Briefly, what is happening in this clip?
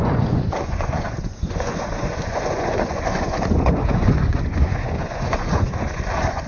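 Mountain bike rolling down a rocky shale slope: tyres crunching and sliding over loose stones, with scattered knocks and rattles from the bike and wind noise on the camera's microphone.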